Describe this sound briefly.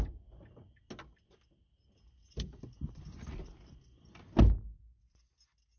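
Keys jangling, knocks and clicks as a car's driver door is unlocked and opened and someone climbs into the seat.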